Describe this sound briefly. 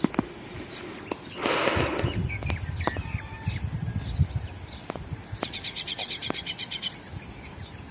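Outdoor rural ambience.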